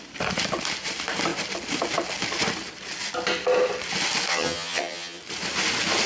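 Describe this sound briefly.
Plastic packaging and bubble wrap crinkling and rustling as the parcel is cut with scissors and torn open by hand, with many small crackles and clicks.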